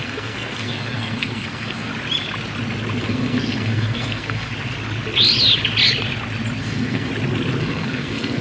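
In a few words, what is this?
stream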